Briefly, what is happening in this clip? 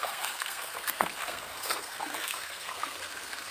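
Shallow creek running over stones, a steady rushing hiss, with scattered clicks and knocks of footsteps along the rocky bank.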